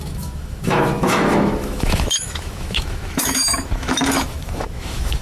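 Farmall M tractor's four-cylinder engine running, with sharp metallic clinks and taps over it.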